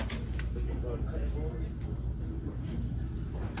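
Store room tone: a steady low hum with faint voices in the background, and a sharp click just after the start.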